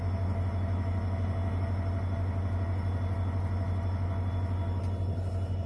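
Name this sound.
train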